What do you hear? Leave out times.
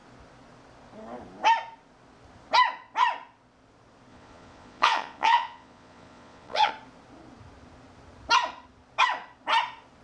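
Shih Tzu puppy barking at a stick vacuum cleaner that is switched off.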